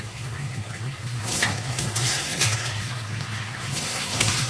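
Water from a tap running into a stainless steel sink and splashing off a young chimpanzee's hands held under the stream; the splashing gets louder about one and a half seconds in.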